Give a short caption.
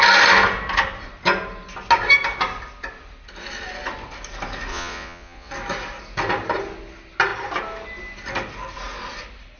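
Hand-operated rebar bender at work: steel rod scraping and knocking against the bender's rollers and the steel tabletop as a stirrup is bent and the bar is slid along.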